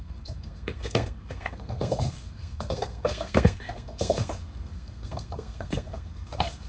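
A kitten's paws scampering and skidding on a wooden floor and foam mats: an irregular run of soft taps and scuffs, starting about half a second in.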